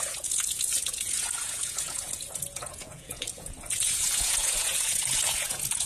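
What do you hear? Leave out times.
Water gushing and splashing in three bursts as raw chicken is rinsed in a steel bowl, with knocks of the steel vessels in between.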